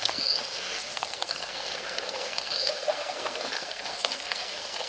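Night-time waterhole ambience: a steady chorus of night creatures, with a short high chirp repeating about every two and a half seconds and scattered small clicks.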